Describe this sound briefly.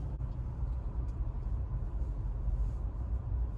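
Steady low rumble of a Jeep Wrangler Rubicon driving, engine and tyre noise heard from inside the cabin.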